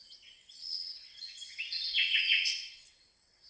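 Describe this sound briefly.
Several songbirds singing and calling.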